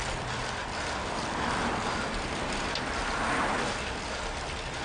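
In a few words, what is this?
traffic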